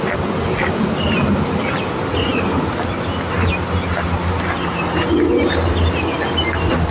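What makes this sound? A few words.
birds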